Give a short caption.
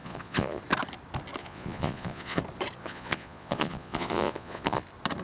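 Vinyl siding corner trim clicking and knocking as a siding removal tool is worked along its edge to snap the new piece over the old corner: an irregular string of light sharp clicks.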